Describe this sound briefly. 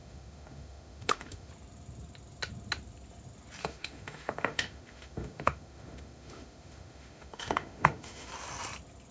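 Hand tools and metal parts clicking and knocking irregularly.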